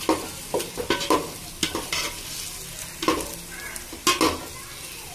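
Slotted metal spoon stirring chicken pieces in masala in a metal pot, scraping and knocking against the pot at irregular intervals over a steady frying sizzle; two louder knocks come a little past halfway.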